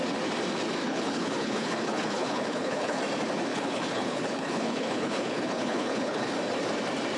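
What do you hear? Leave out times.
Freight train cars rolling past at close range: a steady, loud rumble and clatter of steel wheels on the rails.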